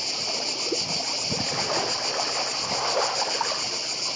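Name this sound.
cicadas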